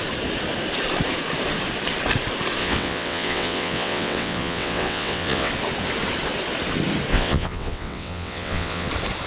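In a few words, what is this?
surf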